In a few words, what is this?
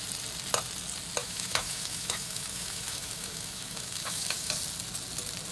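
frying food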